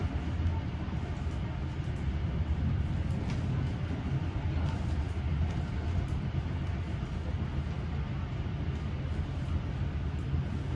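Old passenger carriage running on rails, heard from inside: a steady low rumble with an even rattle and a few faint clicks.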